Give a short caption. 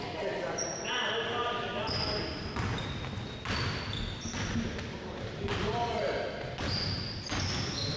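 Basketball play on a hardwood gym court.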